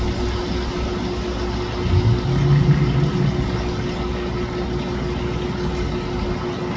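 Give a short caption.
Low rumble of vehicle traffic under a constant low hum.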